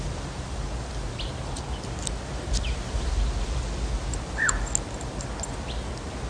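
Low steady background rumble with scattered faint clicks and one short falling chirp about four and a half seconds in.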